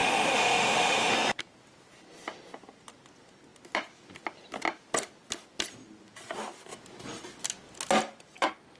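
Creality CR-10 3D printer running with a steady hum and whine from its fans and stepper motors, cut off suddenly about a second in. Then scattered sharp plastic clicks and snaps as the printed PLA box is worked by hand, the loudest near the end.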